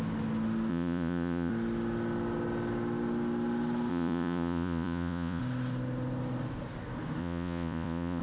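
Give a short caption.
BMW E36 race car's engine running hard, heard from inside the stripped, roll-caged cabin.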